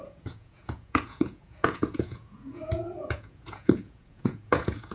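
A metal spoon scraping and tapping against a plastic tub while stirring dry gram flour and spices, making irregular clicks and scrapes. There is a faint short pitched sound at the start and again about three seconds in.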